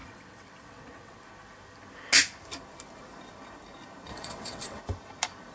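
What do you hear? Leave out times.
Irregular sharp metallic clicks and clinks: side cutters biting and prying the rusted axles and small wheels off a diecast Matchbox trailer, with the freed wheel sets clinking down onto the mat.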